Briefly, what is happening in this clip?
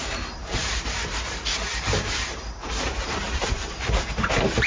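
Irregular rubbing and scraping with scattered light knocks and clicks throughout.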